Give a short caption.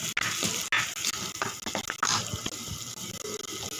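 A plastic spoon stirring and scraping a thick onion-tomato masala paste around a kadai, over the steady sizzle of the paste frying in hot oil. The scraping strokes come irregularly.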